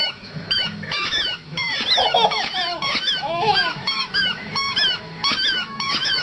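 Squeaky tennis-ball dog toy squeaked over and over as a dog chews on it: a quick run of short, high squeaks, a few a second, each dropping in pitch.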